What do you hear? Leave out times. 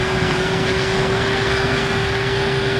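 New Holland tractor engine running under load, pulling a Bergmann manure spreader that is throwing out muck.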